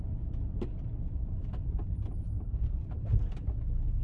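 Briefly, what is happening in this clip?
A London black taxi's engine and tyres rumbling on the road, heard from inside the cab.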